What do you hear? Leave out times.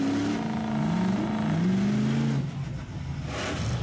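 Lifted Ford Super Duty mega truck's engine revving hard several times in a row, each rev climbing in pitch, with dark smoke from the exhaust stack.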